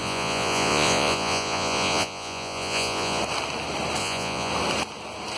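Wind rushing over the microphone, a steady noise that drops suddenly about two seconds in and again near the end.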